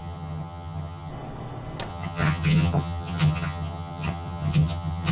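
About nine irregular clicks and taps from a computer keyboard and mouse, the loudest about two and a half seconds in.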